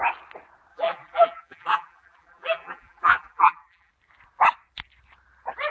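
Pet dog barking over and over, short sharp barks coming in quick runs of two or three with brief pauses between them.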